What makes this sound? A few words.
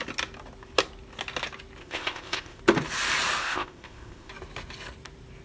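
VHS case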